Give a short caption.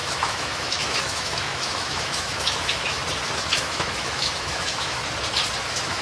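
Steady water noise, thick with many small sharp drips and splashes.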